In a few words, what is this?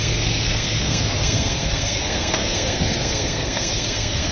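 go-kart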